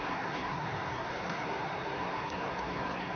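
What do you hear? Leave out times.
Steady hum of a subway station concourse.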